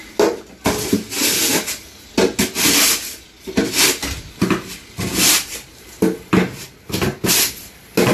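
Snow shovel scraping and pushing snow off a doorstep in quick strokes, about two a second, several starting with a sharp knock as the blade hits the step.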